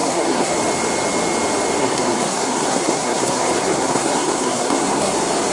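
Flatbed CNC cutting plotter running while its knife head cuts a PVC vinyl sheet: a steady rushing hum with a faint high whine on top.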